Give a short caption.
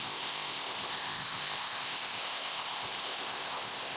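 Small sea waves breaking and washing up a sandy beach.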